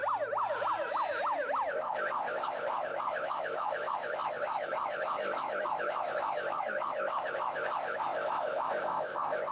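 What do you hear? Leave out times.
Handheld megaphone's built-in siren warbling fast and continuously, loud and steady, with a crowd's voices faintly underneath.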